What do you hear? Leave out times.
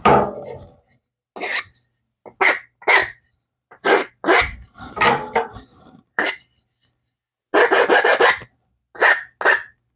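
Hand file rasping across the cut edges of a wooden board in separate strokes, deburring it. The strokes come unevenly with short pauses, and there is a quick run of about five strokes near the three-quarter mark.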